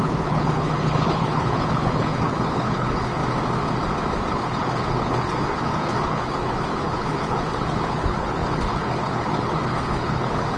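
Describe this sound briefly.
Class 68 diesel-electric locomotive running with its train.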